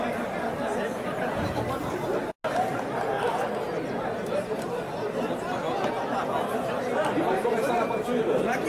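Crowd of spectators chattering: many overlapping voices with no clear words. The sound cuts out completely for an instant about two and a half seconds in.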